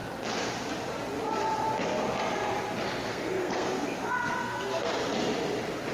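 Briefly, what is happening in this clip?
Quick footsteps and light thuds of players running on an indoor sports court, with distant voices echoing in the large hall.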